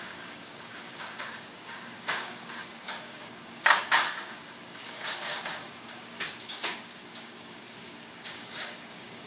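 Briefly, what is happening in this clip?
Carlson Compact and Secure Deluxe folding metal wire dog crate clinking and clanking as it is handled, with irregular knocks of the wire panels, some ringing briefly.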